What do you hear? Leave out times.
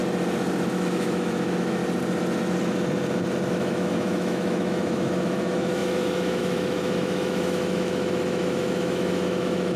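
A boat's engine running steadily while under way: a loud, even drone that holds one pitch.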